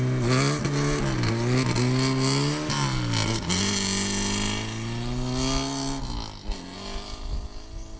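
Saab Sonett III's V4 engine running hard under acceleration, its pitch rising and dropping several times as the revs climb and fall. A rushing hiss comes in about halfway through.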